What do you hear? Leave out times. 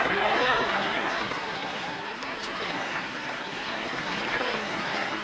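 Steady rushing seaside ambience of wind and surf.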